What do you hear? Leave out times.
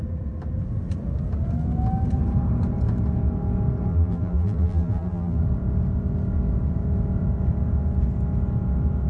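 Airbus A350's twin Rolls-Royce Trent XWB turbofans, heard from inside the cabin, spooling up to takeoff thrust.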